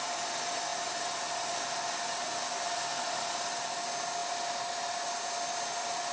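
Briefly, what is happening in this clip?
Miele S5781 canister vacuum cleaner running at full power with its hose choked off against a vacuum gauge: a steady motor whine over rushing air.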